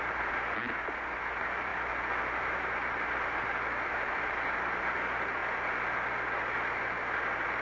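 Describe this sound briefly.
Steady static hiss on the Apollo 11 air-to-ground radio link between transmissions, narrow and muffled like a radio channel, with a faint low hum underneath.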